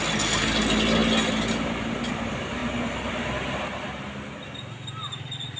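A large coach bus passing close by: engine hum and road noise swell to their loudest about a second in, then fade away over the next few seconds.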